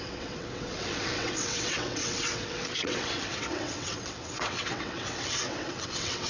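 Spatula scraping cake batter out of a stainless steel mixing bowl: faint, repeated scraping strokes, with a sharp clink about three seconds in and a lighter one a second and a half later.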